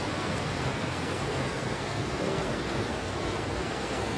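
Steady rush of splashing fountain water, an even hiss with no separate events in it.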